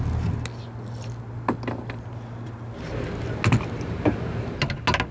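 Gear being rummaged through: a handful of separate sharp clicks and knocks spread over several seconds, with a low steady hum that stops within the first second.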